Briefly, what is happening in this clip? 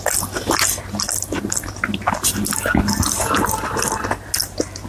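A person chewing and smacking food close to the microphone, in a run of many short, irregular clicks and wet mouth noises.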